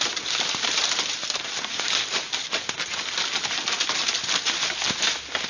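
Mulberries and leaves pattering onto a plastic tarp as the tree is shaken, with leaves rustling overhead: a dense run of light ticks that stops just before the end.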